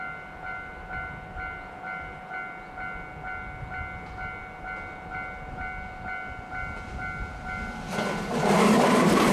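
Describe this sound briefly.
A railway level-crossing warning bell rings with an even pulse.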